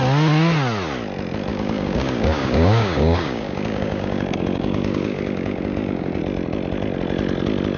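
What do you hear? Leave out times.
Chainsaw cutting the face cut into a pin oak stem at full throttle.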